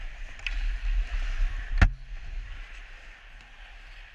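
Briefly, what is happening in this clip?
Ice hockey skate blades scraping and carving on the ice.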